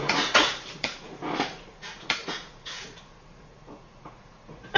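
Cloth rustling and a few short, sharp clicks as a knitted poncho is tugged free of a belt, then it goes quiet for about two seconds.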